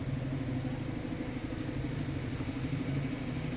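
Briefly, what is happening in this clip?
A vehicle engine idling with a steady low hum, over street traffic noise.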